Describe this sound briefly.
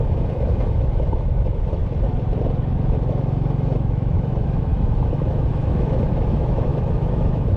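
Motorcycle riding along at a steady pace, its engine running evenly under a constant rumble of road and riding noise, recorded by a camera mounted on the bike.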